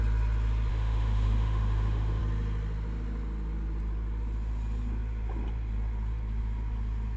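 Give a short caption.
A diesel tractor engine idling steadily alongside a running hydraulic excavator.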